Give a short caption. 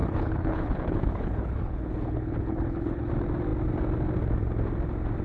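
Honda NC700's parallel-twin engine pulling a motorcycle along a loose gravel track.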